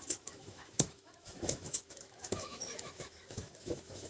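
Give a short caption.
Thin steel laminations of a small transformer core clicking and scraping as they are pried loose with a pointed metal tool: irregular small clicks and scrapes.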